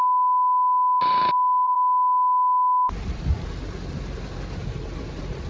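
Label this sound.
test tone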